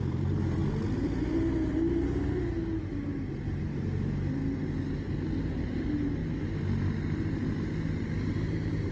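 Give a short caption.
Diesel engine of a Manitou MLT741-120 LSU telehandler running and revving up and down again and again as it works the loader arm and drives while loading manure, with a steady low engine drone underneath.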